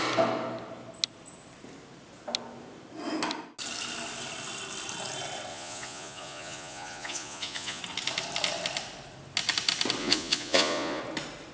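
Water poured from a jug into a steel pot of dry-roasted moong dal, a steady pour lasting about six seconds. Knocks and clinks of cookware come before it, and a spatula clinks and scrapes against the steel pot near the end.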